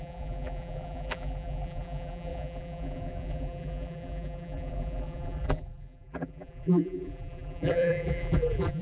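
Yamaha MT-07's parallel-twin engine idling steadily. About five and a half seconds in, a single sharp pop sounds as the handlebar-mounted USB charger bursts, and a man's voice exclaims just after. The audio is played back slowed down, so the voice comes out low and drawn out.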